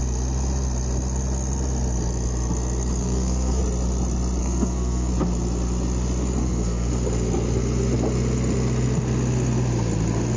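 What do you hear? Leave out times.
Case backhoe loader's diesel engine running steadily as the loader works loose earth, with a low, even engine note throughout.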